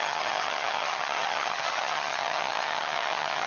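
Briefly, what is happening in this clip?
Ballpark crowd cheering steadily, celebrating a game-winning hit.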